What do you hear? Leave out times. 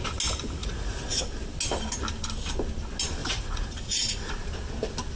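Screwdriver turning the spring-loaded mounting screws of an AMD stock CPU cooler, giving irregular small metal clicks and clinks as the bit seats in the screw heads and turns.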